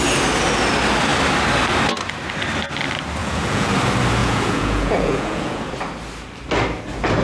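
Street traffic noise heard from a balcony above the road, swelling again midway as a vehicle goes by. A sharp knock comes about two seconds in and two short knocks near the end, after which the street noise fades.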